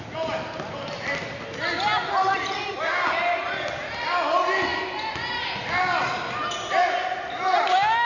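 Basketball shoes squeaking on a hardwood court in quick, repeated chirps as players run and cut, with a ball bouncing on the floor and voices calling out in the echoing gym.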